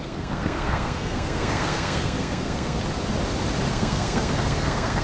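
A steady surf-like rushing noise that swells up about half a second in and then holds.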